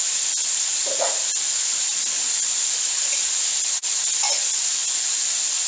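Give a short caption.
Flour-and-cornstarch-coated chicken wings deep-frying in hot oil in a wok: a steady, loud sizzle with a few scattered pops.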